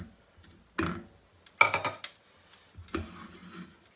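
A metal spoon scraping and tapping against a nonstick frying pan as pieces of butter are pushed around, in several short strokes with brief pauses between.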